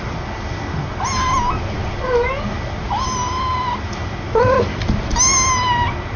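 Kitten meowing: about five high-pitched meows spread through the few seconds, two of them held for nearly a second.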